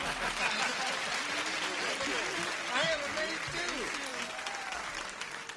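Audience applauding and laughing, the applause dying away near the end.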